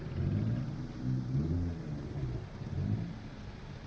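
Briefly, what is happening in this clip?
Off-road 4x4 engine revving, its pitch rising and falling in several uneven surges.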